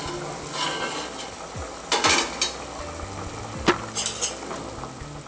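Aluminium pot lid lifted off and set down with metal clatter, then a steel spoon scraping and knocking against the inside of the aluminium pot as chicken leg pieces are stirred. Under it, the chicken simmers in a little water, which is partly boiled before frying.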